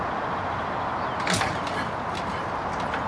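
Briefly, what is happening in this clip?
Irregular metallic clicks and clanks from the hand-crank and controls of a Ransomes MG5 crawler's petrol engine as it is worked by hand for a cold start, the engine not yet running. A steady hiss sits under the clicks.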